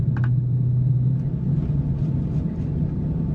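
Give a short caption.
Steady low hum inside an Airbus A380 cabin.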